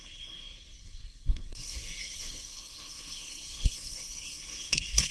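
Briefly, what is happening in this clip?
Water rushing down an open water slide and splashing over the camera during a ride.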